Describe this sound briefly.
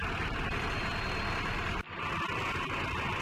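Diesel tractor engine running steadily, loud and close.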